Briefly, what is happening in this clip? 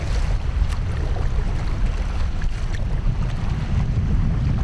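Loud, steady wind buffeting the microphone, with a few short splashes of a kayak paddle and hull on the water.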